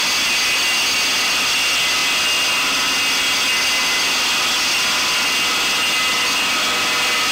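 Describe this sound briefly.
Mobile Dimension Saw portable sawmill running hard, its engine-driven circular blade cutting through a cedar log.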